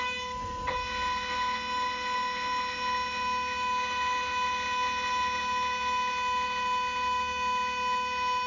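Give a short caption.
Ringmaker CNC jewelry milling machine's high-speed vertical spindle whining steadily as a fine end mill cuts the sides of a ring blank.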